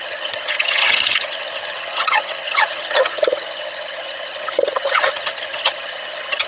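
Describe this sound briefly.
Pliers and fingers working at the wiring connectors on a 3D printer's mainboard: scattered sharp clicks and short scrapes of metal and plastic.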